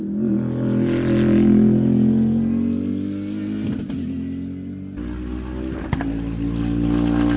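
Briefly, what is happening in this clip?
Bentley Continental GT3 race car's twin-turbo V8 running hard on track.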